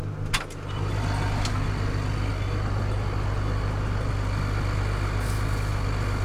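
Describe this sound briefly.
Tractor engine idling steadily, heard from inside the cab.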